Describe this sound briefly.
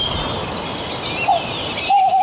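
Bird calls.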